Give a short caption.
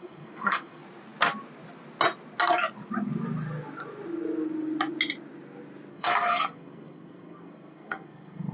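Spatula clacking and scraping against a frying pan while stir-frying cauliflower.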